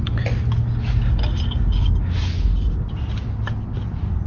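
Light handling of a cast rocker box on a Harley Twin Cam cylinder head: scattered soft clicks and taps, with a brief rub about halfway through, over a steady low hum.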